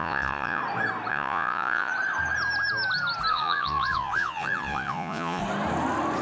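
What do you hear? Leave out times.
Police car sirens wailing, several at once.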